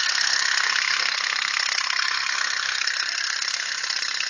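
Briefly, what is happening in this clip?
Candle-heated tin pop-pop boat engine running, a steady fast buzzing putter.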